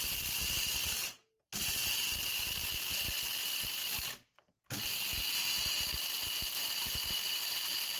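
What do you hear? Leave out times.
Bosch electric blade coffee grinder grinding whole coffee beans in pulses: a brief blip.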